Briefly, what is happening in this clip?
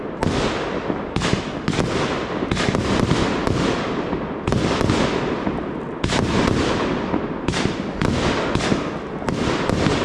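Fireworks display: a non-stop barrage of aerial shells bursting.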